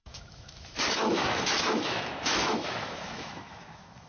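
Shotgun fired three times in quick succession, under a second apart, each shot trailing off in echo.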